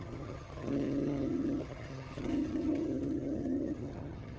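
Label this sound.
dirt bike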